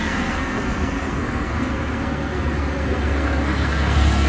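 Steady low rumble of a car's engine and road noise heard from inside the moving car, growing a little louder near the end.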